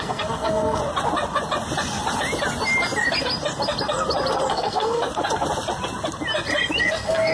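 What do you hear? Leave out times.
Chickens clucking as they feed: many short clucks scattered throughout.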